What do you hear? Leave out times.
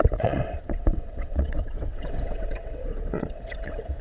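Underwater sound as picked up by a GoPro Hero3 Black in its waterproof housing: muffled water sloshing and gurgling, broken by irregular knocks and thumps.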